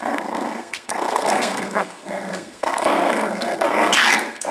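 Six-week-old bichon frise puppies growling in play as they wrestle together, in rough bouts, with one louder, sharper cry about four seconds in.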